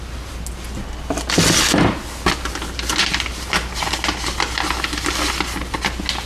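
A single sharp knock about two seconds in as something is set down on the workbench, then the light, irregular crinkling of a packet being opened and handled.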